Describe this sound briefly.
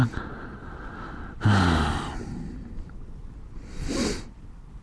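A man sighing and breathing out heavily.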